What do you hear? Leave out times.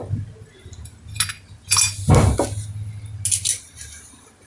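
Small metal valve-spring parts (spring collars and shims) being handled on an aluminium cylinder head.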